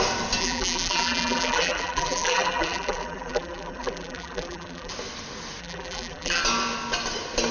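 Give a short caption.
Chopped onions sizzling in hot oil in a stainless steel pot as they are sautéed toward pink, stirred with a metal slotted spoon that scrapes and clinks against the pot.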